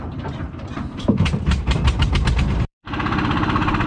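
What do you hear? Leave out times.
Engine of a small wooden outrigger boat running steadily under way, with water rushing along the hull.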